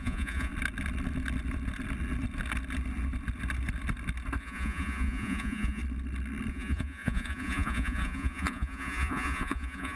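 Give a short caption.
Wind buffeting the microphone of a camera riding on a mountain bike as it rolls fast down a rough dirt trail, with tyre rumble and frequent clicks and rattles from the bike over bumps.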